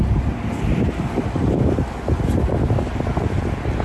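Wind buffeting a phone's microphone outdoors: an irregular low rumble with faint hiss above it.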